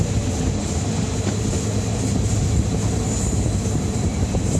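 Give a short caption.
Bernina Express train running on the rails, heard from on board: a steady rolling rumble with a few sharp clicks.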